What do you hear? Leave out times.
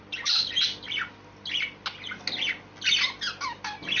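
Caged budgerigars chirping and squawking in a rapid run of short, high calls.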